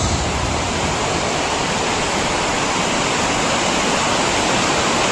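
A steady, even rushing hiss with no distinct events.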